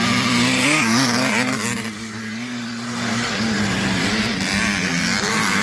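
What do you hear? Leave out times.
Vintage motocross motorcycle engines racing on the track, revving up and down with a constantly wavering pitch as the riders work the throttle.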